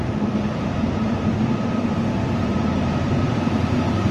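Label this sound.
diesel locomotive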